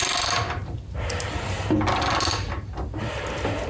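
Ratchet on the crank bolt clicking in two short bursts, near the start and about halfway through, as a big-block Mopar stroker's crankshaft is turned over by hand against a piston stop to find true top dead center.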